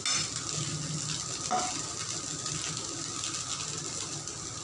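Hakka noodles and vegetables sizzling in a nonstick frying pan over a gas flame while a steel slotted spoon stirs them. Two louder knocks of the spoon against the pan come, one near the start and one a little under two seconds in.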